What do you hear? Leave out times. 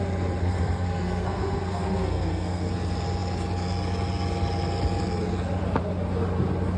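Kia Seltos running at idle with the bonnet open, with a chattering from the right headlight unit, whose headlight leveler has failed.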